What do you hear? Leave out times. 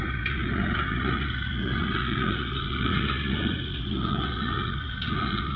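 Tractor engine running steadily while towing a small square baler that is pressing rice straw into bales.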